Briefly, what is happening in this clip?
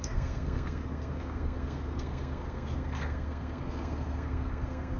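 A ship's engine running steadily, a low even drone with a constant hum, with a few faint clicks now and then.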